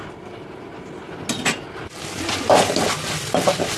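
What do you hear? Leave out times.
Metal spatula scraping and knocking against an aluminium kadai as dried anchovies with small onions are stirred and fried in masala.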